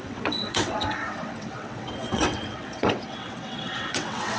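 Several sharp metallic clicks, spaced a second or more apart, as a gas stove burner is lit with a handheld spark lighter.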